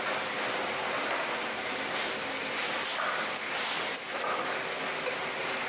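A milkfish being cut and gutted by knife on a wet wooden cutting board: a handful of short knocks and wet slaps of knife and fish on the board, over a steady hiss like running water.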